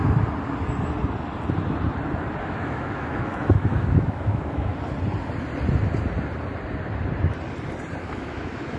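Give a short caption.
Road traffic noise, a low rumble that swells and fades, with wind buffeting the microphone.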